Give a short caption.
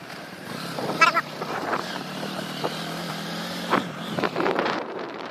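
Motorcycle engine running while riding, with wind rushing over the microphone and brief voices now and then.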